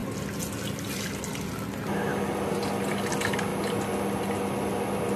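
Hot cabbage cooking water poured from a steel pot through a perforated steel colander into a bowl, splashing and dripping as the cooked cabbage is strained. A steady low hum runs underneath.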